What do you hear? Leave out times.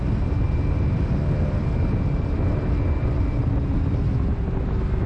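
Wind buffeting the microphone over the steady drone of a PGO Tigra 150 scooter's single-cylinder engine at cruising speed, its pitch drifting a little as the throttle changes.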